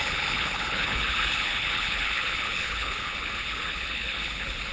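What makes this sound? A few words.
wind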